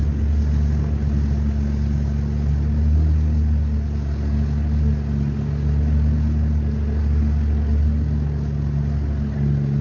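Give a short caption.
Motorboat engine running steadily under way, a low hum with a few overtones, over the hiss of rushing water and wind.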